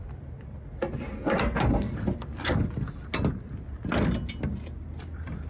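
Metal clanks and scrapes of a semi-trailer's rear swing door being unlatched and swung open: a string of loud knocks over about three seconds, then quieter rattles.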